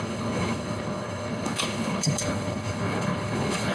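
A few sharp metallic clicks from pliers and a spring hose clamp as the clamp is moved onto the coolant hose's port: one about two seconds in, then two lighter ones close together just after.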